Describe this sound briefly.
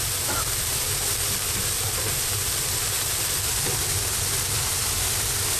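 Smashed ground-beef patties sizzling on a hot flat-top griddle: a steady frying hiss.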